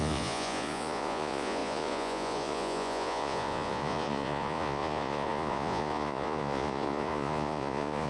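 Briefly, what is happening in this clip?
Class 47 diesel locomotive's Sulzer twelve-cylinder engine working under power as it approaches.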